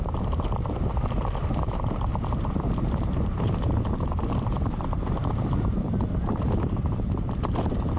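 Wind buffeting the microphone of a GoPro camera mounted on a moving bicycle's handlebars, a loud, steady low rumble.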